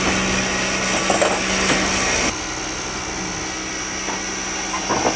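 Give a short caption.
Steam tank locomotive WTK 4 (ÖBB 392.2530) moving slowly while shunting: a steady hiss of steam over a low hum.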